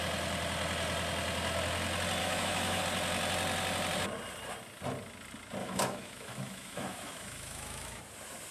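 Trakstar 545 tractor's diesel engine running steadily while the loaded trolley is tipped. About halfway through it gives way to a quieter mix with several sharp thumps, the sound of soil tumbling out of the raised trailer bed.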